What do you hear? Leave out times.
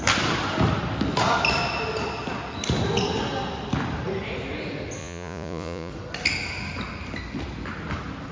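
Badminton rally in a large echoing hall: sharp smacks of rackets striking the shuttlecock at irregular intervals.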